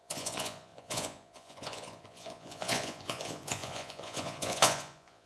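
Irregular rustling and clicking from hands working over a Japanese black pine bonsai, handling its needled branches and wire while they are arranged and wired flat. The sounds come in uneven clusters of short clicks and stop just before the end.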